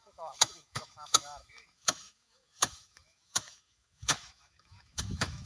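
Bundles of harvested rice stalks beaten by hand against a wooden slatted threshing rack and a box to knock the grain loose: a run of sharp whacks, one about every three-quarters of a second.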